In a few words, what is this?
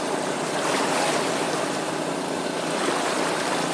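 boat engine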